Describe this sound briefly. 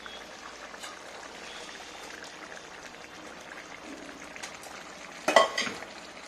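Metal utensils and aluminium pots clanking and clinking as a biryani is layered: a few sharp clanks.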